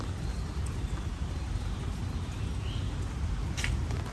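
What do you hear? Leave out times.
Steady patter of light rain and dripping in a garden, with footsteps on a wet paved path.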